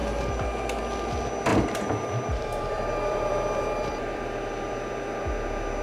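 Glowforge laser cutter's fans whirring steadily, with a couple of light clicks about one and a half seconds in.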